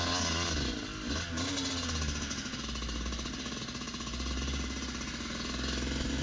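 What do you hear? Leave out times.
Dirt bike engine, the Husqvarna WR250 two-stroke enduro, heard from a camera on the bike while it is ridden, with wind hiss.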